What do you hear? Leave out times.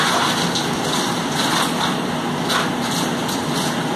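Steady background noise with a few faint, brief clicks and rustles.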